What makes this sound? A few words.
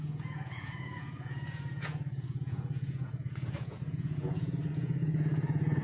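rooster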